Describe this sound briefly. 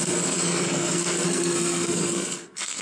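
Stick-welding arc burning a 1/8-inch 7018 electrode at about 120 amps on steel plate, crackling and sizzling steadily.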